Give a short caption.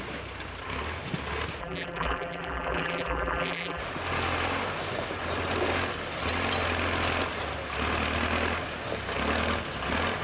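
ZIL-131 six-wheel-drive army truck's V8 engine labouring at low revs as it crawls over rocks and through a creek on chained tyres, with repeated clanks and knocks.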